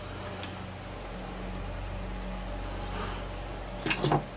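Steady low electrical hum. Near the end comes a brief cluster of clicks and knocks as something is handled at the workbench.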